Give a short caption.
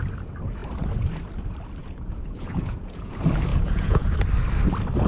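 Wind rumbling on the microphone.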